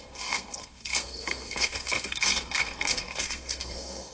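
Small clicks, taps and scrapes of plastic and metal parts being handled inside an open laptop chassis as a hard drive in its cradle is worked into its bay. The sharpest click comes a little under three seconds in.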